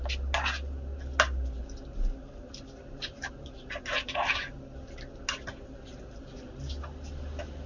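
A plastic slotted spatula stirring and scraping grated cheese melting into a creamy spinach mixture in a nonstick frying pan. The sound is scattered light clicks and soft scraping strokes.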